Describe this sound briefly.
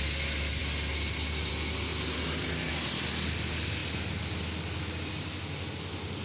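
Heavy diesel trucks hauling container trailers up a hill drive past one after another, their engines running under load with a steady low drone.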